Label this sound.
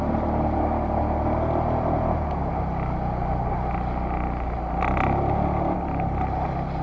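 outboard motor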